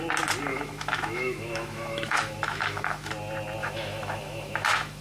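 Small rough opal stones clicking and tapping as they are handled on a hard tray, a run of sharp little clicks, the loudest about two and four and a half seconds in.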